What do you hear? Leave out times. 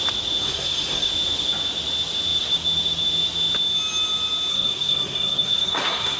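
Felder sliding-table saw running with a steady high-pitched whine, with a few short knocks of wooden strips against the saw table.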